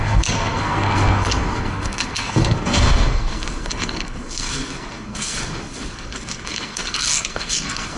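Bubble wrap and plastic packing rustling as hands handle and unwrap a motorcycle handlebar, with small clicks and knocks from the cables and metal parts.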